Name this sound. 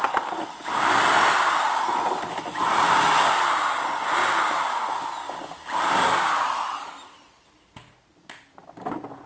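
cordless drill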